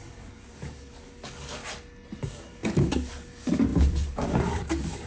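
Cardboard boxes being handled and shifted: quiet at first, then a few scrapes and knocks from about three seconds in.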